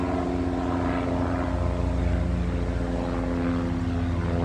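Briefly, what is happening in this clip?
Cessna 172 Skyhawk single-engine propeller plane flying overhead: a steady, low drone of piston engine and propeller.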